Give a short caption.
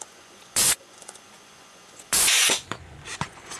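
Vacuum desoldering gun sucking molten solder off the legs of the chopper transistors: three short suction hisses.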